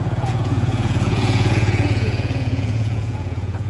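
Motorcycle engine running with a fast, even beat, growing louder toward the middle and then easing off.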